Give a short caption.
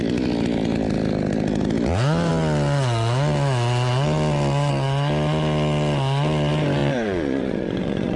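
Chainsaw running at full speed.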